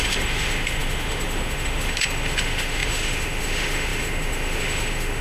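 Car engine idling, a steady low rumble heard from inside the cabin through an open window, with a few faint clicks.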